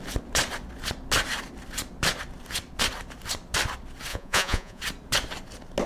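A tarot deck being shuffled by hand: a steady run of short card slaps and clicks, about three a second.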